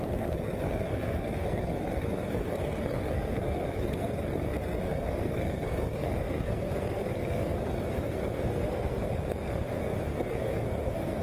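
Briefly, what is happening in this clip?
Apollo Jet Star microlight trike in flight, its pusher engine and propeller making a steady, unbroken drone.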